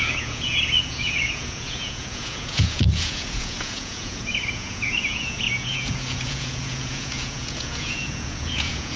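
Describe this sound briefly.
Birds chirping in short phrases over background ambience.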